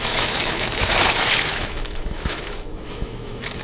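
Large plastic chip bag crinkling as it is handled and moved, loudest about a second in and dying away in the second half.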